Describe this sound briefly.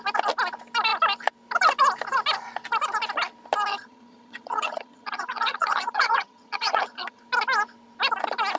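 A man's voice played fast-forwarded: rapid, high-pitched, chattering speech with no words that can be made out, over a steady low hum.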